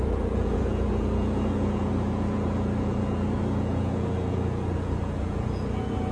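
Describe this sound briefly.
Steady low hum and whir inside a Kintetsu 7020 series electric train car standing in the station, from the car's ventilation and onboard equipment running.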